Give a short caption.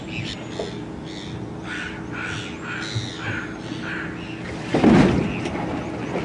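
Birds chirping over a faint low steady hum.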